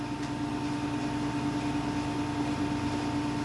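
Low steady room hum with a few faint steady tones, and one brief click just before the end.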